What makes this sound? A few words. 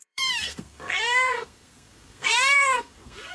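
kitten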